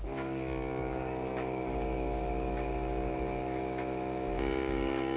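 Oliso vacuum sealer's pump running with a steady hum as it draws the air out of a bag of steaks; the sound shifts and gets slightly louder about four seconds in.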